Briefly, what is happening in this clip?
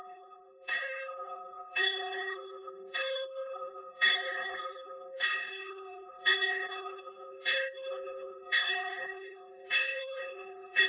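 A single swinging bronze church bell being rung.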